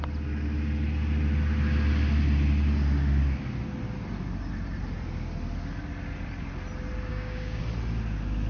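New Holland tractor's diesel engine running steadily under load while pulling a Kverneland plough through the soil. The low drone drops abruptly a little under three and a half seconds in, then grows louder again near the end as the tractor comes closer.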